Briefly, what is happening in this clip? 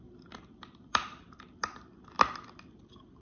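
A piece of clay being bitten and chewed: irregular sharp crunches.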